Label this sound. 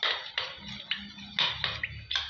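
spoon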